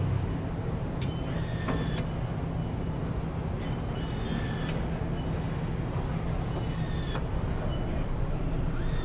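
A handheld power nutrunner driving fasteners into a car underbody, running in four short whirring bursts a couple of seconds apart, over steady assembly-line noise.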